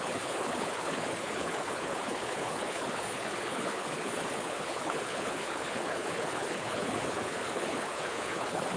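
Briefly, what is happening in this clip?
Water pouring out of a concrete culvert pipe into a muddy stream: a steady, unbroken rush of falling, churning water.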